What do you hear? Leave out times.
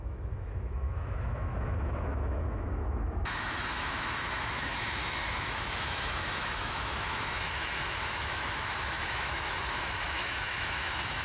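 Jet airliner engine noise.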